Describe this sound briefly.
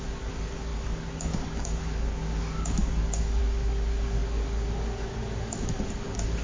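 Scattered single clicks of a computer mouse and keyboard, sometimes two or three close together, over a steady low electrical hum.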